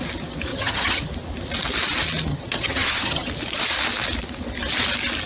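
Footsteps crunching through dry leaf litter and brush on a woodland floor, about one step a second.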